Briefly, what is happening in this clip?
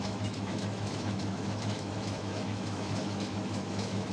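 Small petrol engine running steadily, driving a naswar-making machine, with the metal pan and linkage rattling and clattering throughout.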